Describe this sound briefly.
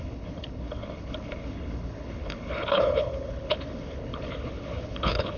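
Wind rushing over a bike-mounted or helmet camera mixed with mountain-bike tyres humming on asphalt during a fast descent.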